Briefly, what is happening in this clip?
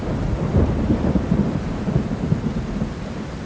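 Steady rain with low rumbles of thunder rolling in several times.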